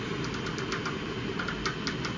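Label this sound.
control knob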